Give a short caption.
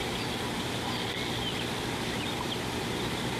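Wild birds calling in short, scattered chirps and twitters over steady outdoor background noise, with a steady low hum underneath.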